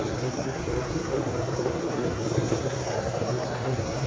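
An insect chirping in short, high, evenly spaced pulses, a little under two a second, over a steady low background hum.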